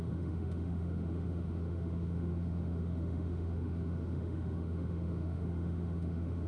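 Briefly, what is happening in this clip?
Steady, loud low drone of a Dash 8-400's turboprop engines and propellers, heard inside the passenger cabin.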